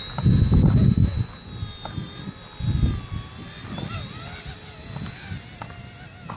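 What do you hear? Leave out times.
RC model Bell 206 helicopter flying and hovering, a high-pitched motor and rotor whine that wavers up and down in pitch as the throttle changes.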